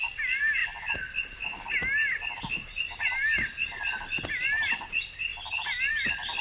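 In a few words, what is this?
animal calls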